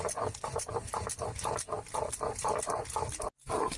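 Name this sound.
grinding stone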